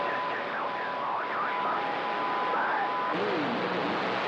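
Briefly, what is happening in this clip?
Cobra CB radio on channel 6 (27.025 MHz) going from transmit to receive.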